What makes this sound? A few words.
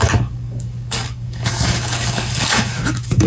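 wig packaging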